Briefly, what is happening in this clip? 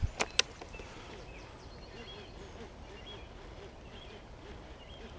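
A baitcasting rod and reel being cast.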